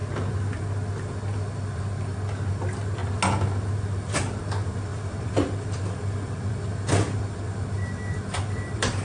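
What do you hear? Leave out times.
Kitchen sounds: a steady low hum, with a few sharp knocks and clatters of cookware and utensils being handled.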